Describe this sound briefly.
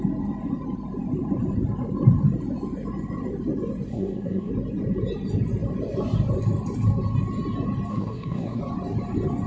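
Car driving on a highway, heard from inside the cabin.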